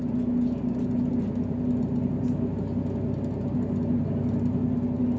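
Diesel railcar running at speed, heard from inside the passenger cabin: a steady engine drone with a strong low hum over the rumble of the wheels on the track.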